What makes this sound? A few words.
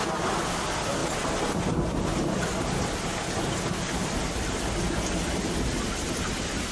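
thunderstorm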